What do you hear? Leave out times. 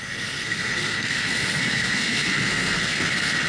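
Skis running and scraping over packed snow.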